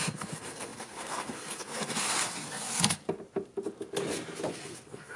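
Cardboard transmitter box being opened by hand: a rustling scrape of the lid sliding for about three seconds, then quieter, with a few light knocks and rustles of the packaging.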